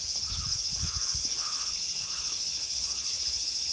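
Steady high-pitched chorus of insects such as crickets, with a bird giving a run of about six short arched call notes, roughly two a second, that stops about three seconds in. Soft footsteps on pavement thud underneath.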